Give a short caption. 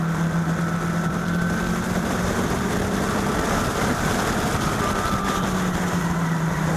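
Mini stock race car's engine heard from on board at racing speed, running hard.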